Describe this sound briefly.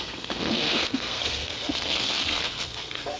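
Newborn White Shepherd puppies.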